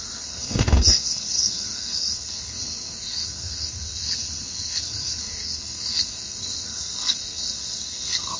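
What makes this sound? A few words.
bird nestlings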